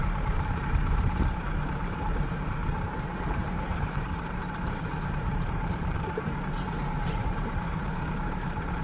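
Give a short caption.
Small boat's engine running steadily at idle, a constant hum over low rumbling noise.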